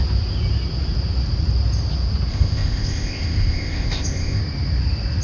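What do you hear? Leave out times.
Insects droning steadily in one high-pitched tone over a low background rumble, with a few soft clicks and rustles.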